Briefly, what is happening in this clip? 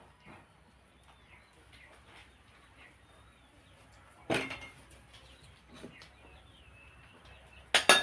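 Eating sounds at a table.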